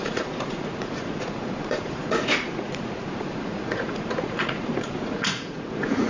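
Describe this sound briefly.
A few scattered clicks and light taps of Corsair Vengeance DDR4 SO-DIMM memory modules being handled and pressed into a laptop's RAM slots.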